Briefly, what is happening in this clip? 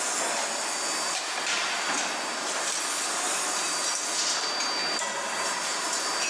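A 31.5 kJ CNC forging hammer striking hot-forged connecting rods.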